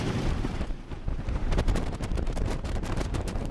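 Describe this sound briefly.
Intamin wooden roller coaster train running over its wooden track: a continuous rumble and clatter with strong wind buffeting the on-board microphone.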